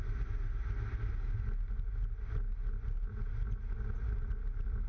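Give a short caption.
Heavy wind rumble on the microphone of a camera mounted on the outside of a lowered Mk3 Volkswagen Golf, over steady tyre, road and engine noise as the car drives along; the uploader blames the wind noise on the roof racks.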